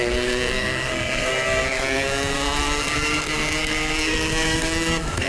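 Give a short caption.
Yamaha two-stroke motorcycle engine pulling under load, its pitch rising slowly as the bike gathers speed.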